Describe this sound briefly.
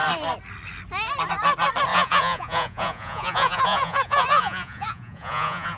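Several domestic geese honking repeatedly, their calls overlapping.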